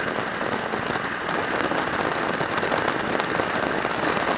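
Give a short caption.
Wind rushing and buffeting over the microphone of a camera on a moving trike, a steady hiss with the engine faint underneath.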